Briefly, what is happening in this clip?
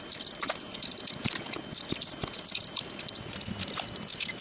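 Scissors snipping through a folded paper index card.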